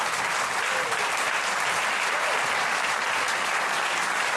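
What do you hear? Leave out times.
Theatre audience applauding.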